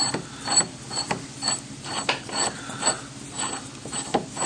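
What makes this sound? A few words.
lead screw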